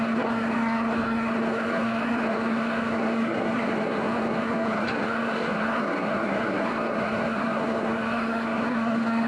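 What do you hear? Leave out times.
Steady machine hum from the welding setup, with a few sharp metallic clicks and knocks as the welded drive shaft is handled in the chuck and tailstock.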